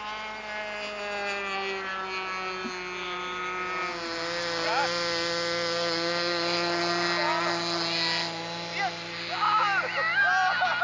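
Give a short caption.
Small model aeroplane engine buzzing steadily at a high pitch in flight, its pitch drifting slowly.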